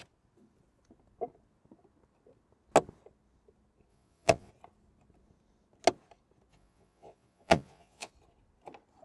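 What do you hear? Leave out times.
Plastic clips of a BMW interior door trim snapping loose one after another as the trim is pried off with a plastic trim tool.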